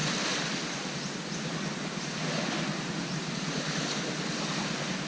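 Gentle surf: small waves washing onto a sandy beach as a steady hiss, a little louder near the start.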